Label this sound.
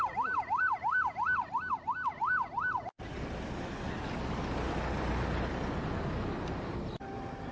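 siren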